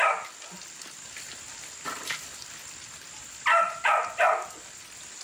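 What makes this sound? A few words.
dog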